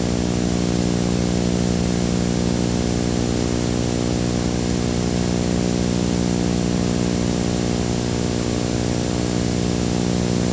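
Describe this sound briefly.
Steady electrical hum with a hiss over it and no other sound: the bare noise floor of a home-movie film transfer that has no recorded soundtrack.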